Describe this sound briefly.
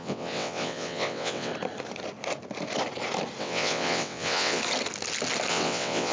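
Cardboard boxes and packing being handled and opened by hand.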